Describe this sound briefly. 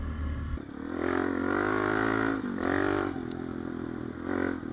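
Four-stroke single-cylinder dirt bike engine running on a trail, its pitch rising and falling as the throttle is opened and closed.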